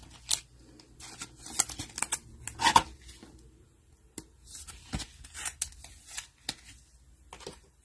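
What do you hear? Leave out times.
Gloved hands handling trading cards, with scattered soft clicks and rustles as the cards slide and are sleeved.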